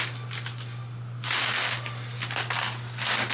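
Scissors cutting through wrapping paper in three separate cuts, each about half a second long, with gaps of over a second between them.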